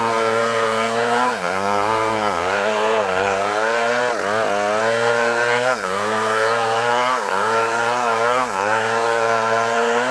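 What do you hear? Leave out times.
Stihl MS 381 two-stroke chainsaw cutting through a squared timber beam at high revs.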